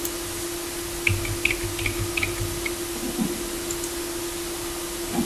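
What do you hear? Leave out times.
A quick run of about half a dozen computer mouse clicks, with a few more single clicks later, over a steady low electrical hum.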